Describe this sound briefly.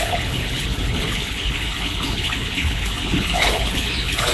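Hand-milking.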